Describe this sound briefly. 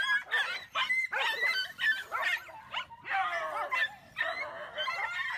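Several dogs yelping and barking in rapid, overlapping bursts as they scuffle.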